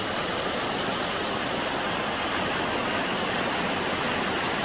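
Snowmelt mountain stream rushing over rapids: a steady, even rush of white water.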